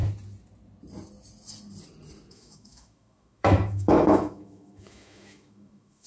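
Hands rubbing oiled fine semolina against a woven wooden platter: soft grainy rustling, then a louder brief scraping and knocking on the wood about four seconds in.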